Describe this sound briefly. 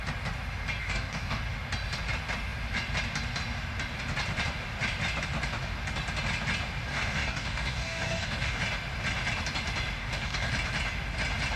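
Passenger train hauled by a TEP70 diesel locomotive running past, its carriages' wheels clicking over the rail joints over a steady low rumble.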